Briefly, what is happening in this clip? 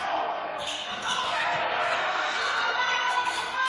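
Live basketball play in a gym: a basketball bouncing on the hardwood court in repeated knocks, with players' and spectators' voices echoing in the hall.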